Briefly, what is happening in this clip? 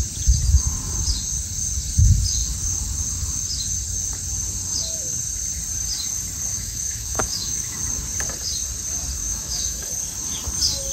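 Evening chorus of insects, likely crickets, as a steady high-pitched trill.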